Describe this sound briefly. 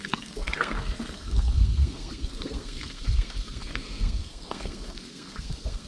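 River water trickling and splashing.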